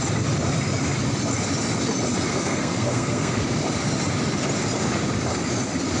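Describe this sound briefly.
A diesel-hauled freight train of Pertamina tank wagons rolling past very close, a loud continuous rumble with wheels clattering over the rail joints.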